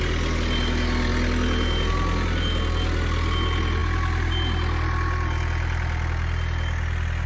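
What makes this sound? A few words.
tractor engine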